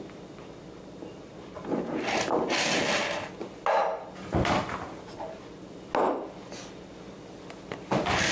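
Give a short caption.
A glass jar and drinking glasses knocked and set down on a wooden table, giving a series of separate sharp clinks and knocks, with breathy rustling noises in between.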